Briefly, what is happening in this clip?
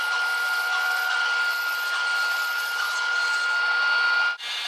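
Bandsaw running and cutting maple: a steady whine over the hiss of the blade in the wood, broken off abruptly several times and picking up again.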